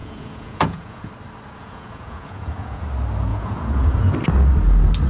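A car hatchback's latch clicks open sharply about half a second in. From about two and a half seconds in, a deep low rumble builds up and becomes the loudest sound.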